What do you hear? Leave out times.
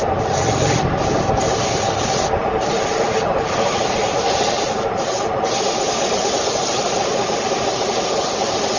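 Sandpaper rubbing against a ribbed wooden vase as it spins on a wood lathe: a steady rasping scratch that breaks off briefly many times. Beneath it runs the lathe's steady hum.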